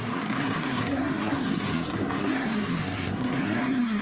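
Mud race buggy engines being revved at the starting line, the pitch climbing and dropping again and again, about once a second.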